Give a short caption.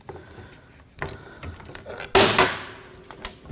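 Small metallic clicks and scrapes as a pry bar works the rocker-arm assembly loose from a Honda J35 V6 aluminium cylinder head and it is lifted off.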